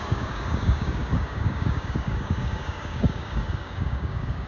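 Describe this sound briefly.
Road traffic.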